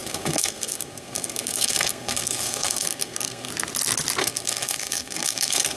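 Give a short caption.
Plastic shrink-wrap being torn and crumpled off a DVD box set: irregular crinkling and crackling.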